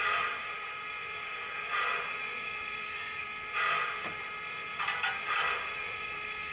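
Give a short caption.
Sound system of an MTH HO Big Boy steam locomotive model playing its standing-still idle sounds: a steady hum under about five short, soft bursts of hissing, as a stopped steam locomotive's air pump and steam valves would sound.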